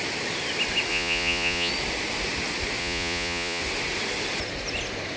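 Steady rush of a river heard across the valley, with a bird calling a quick run of about six short high notes about half a second in, ending in one rising note.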